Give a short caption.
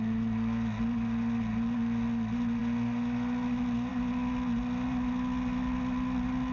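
A vintage 500 cc class racing motorcycle's engine, heard close up from an onboard camera on the bike.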